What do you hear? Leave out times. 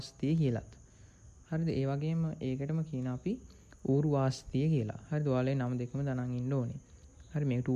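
A man talking in Sinhala in short phrases with brief pauses, over a steady high-pitched trill of crickets.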